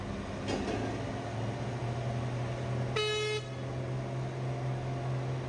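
Diesel engines of two Nissan tanker trucks running under load as they climb a hill together, a steady low drone. A vehicle horn toots once, for about half a second, a little over two and a half seconds in.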